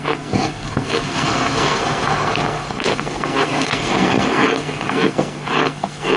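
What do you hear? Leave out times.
Dry cornstarch crunching and crackling in irregular soft bursts as it is scooped, squeezed by hand and chewed.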